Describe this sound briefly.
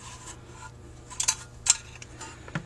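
Rochester 4GC carburetor's joined throttle body and float bowl being turned over by hand and set down on the workbench.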